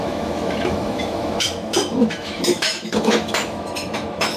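Tile work being tapped into place: a quick, irregular run of about a dozen sharp knocks starting about one and a half seconds in.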